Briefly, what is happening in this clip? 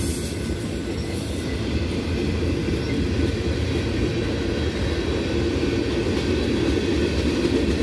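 Cars of a loaded manifest freight train rolling past: a steady rumble of steel wheels on rail.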